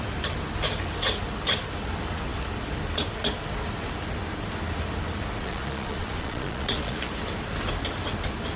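Metal ladle stirring in a wok, knocking against the pan in several sharp clinks, the loudest about three and a half seconds in, over the steady rush of a gas wok burner.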